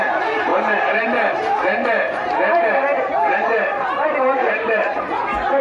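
Crowd chatter: many voices talking and calling out at once, overlapping.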